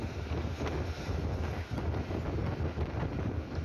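Wind buffeting the microphone of a phone held out of a moving train, over the train's steady low running rumble.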